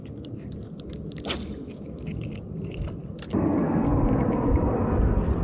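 Small scattered clicks and rattles as a just-caught white bass and its lure are handled. About three and a half seconds in, a steady low rushing noise starts abruptly and becomes the loudest sound.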